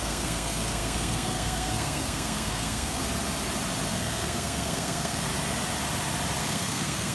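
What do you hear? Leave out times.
Steady drone of running machinery with a strong even hiss and a faint low hum.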